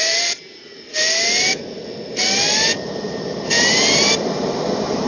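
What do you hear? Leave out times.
Compressed-air blow gun fired in about a dozen short hissing blasts into the inlet of a homemade gas turbine, spinning it up for a start; the turbine's whine rises in pitch during each blast.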